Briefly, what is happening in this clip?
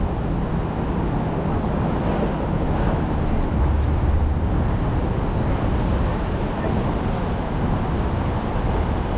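City traffic and road noise heard from a moving car: a steady low engine and tyre rumble whose hum shifts in pitch now and then.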